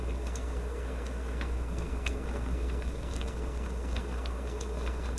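Scattered computer mouse clicks and light keyboard taps over a steady low hum.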